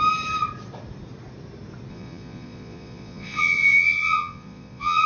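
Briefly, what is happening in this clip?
Toy flute blown by a small child in short toots on one high note.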